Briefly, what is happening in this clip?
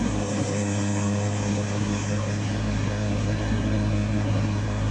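Farmtrac 26H compact tractor's diesel engine running steadily at an even speed while the tractor drives slowly, pushing snow with a front-loader snow box.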